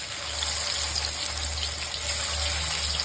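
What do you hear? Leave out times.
Masala-coated rohu fish pieces sizzling in shallow oil in a kadai: a steady frying hiss with small crackles, over a low hum.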